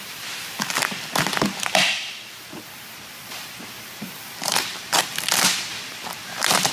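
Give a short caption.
3M air-release vinyl wrap film being lifted, stretched and pressed down onto a car hood by hand. It crinkles and snaps in irregular sharp crackles, some close together, with quieter gaps between them.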